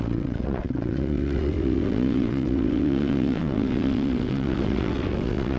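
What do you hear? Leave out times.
KTM 500 dual-sport motorcycle's single-cylinder four-stroke engine running under way, its pitch rising and falling with the throttle.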